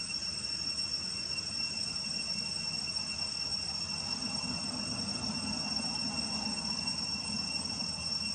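Steady, high-pitched drone of forest insects, one unbroken tone with no pulsing, over a low background hiss.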